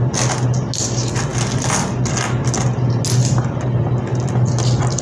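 Coins from an opened piggy bank clinking as they are picked up and set down one at a time, in irregular sharp clicks about two a second that thin out toward the end, over a steady low hum.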